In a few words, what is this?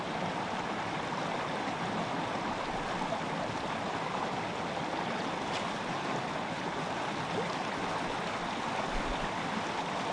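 stream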